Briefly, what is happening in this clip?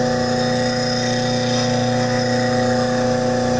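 A homemade grinder, a cement mixer's electric motor spinning a treadmill flywheel faced with 120-grit sandpaper, runs with a steady hum. A steel spindle gouge is held against the abrasive throughout, adding a continuous grinding noise.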